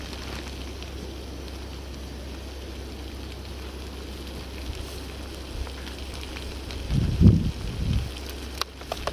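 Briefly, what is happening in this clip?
Small gas-cartridge camping stove burning steadily under a frying pan of curry that is sizzling.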